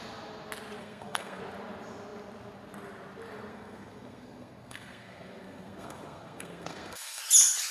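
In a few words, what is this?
table tennis ball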